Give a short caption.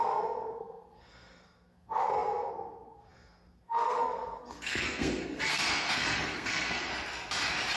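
A weightlifter's heavy, forceful breathing while bracing under a loaded barbell and squatting it.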